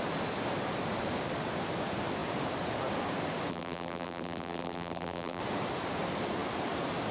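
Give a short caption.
Steady, loud rush of the flooded Krishna River's turbulent water churning in standing waves below the Prakasam Barrage.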